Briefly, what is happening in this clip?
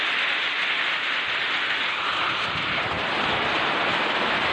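Typhoon wind and heavy rain.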